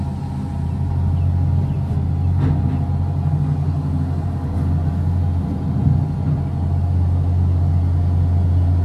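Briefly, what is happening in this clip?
Diesel engine of a Caterpillar hydraulic excavator running steadily under working load while digging coal, its hum swelling and easing as the machine works.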